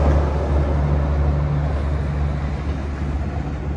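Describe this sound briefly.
Passenger train's coaches rolling past on the rails, a continuous rumble with a low hum.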